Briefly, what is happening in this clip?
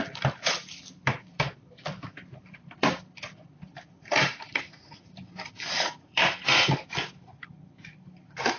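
Hands tearing open a cardboard trading-card box and handling the packaging and its tin: irregular tearing, crinkling and rustling with scattered clicks, in short bursts.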